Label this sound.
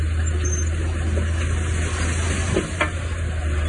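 diesel engine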